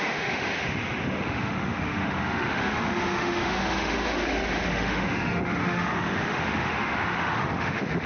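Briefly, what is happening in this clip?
Road traffic passing close by on a multi-lane road: a steady rush of tyres and engines.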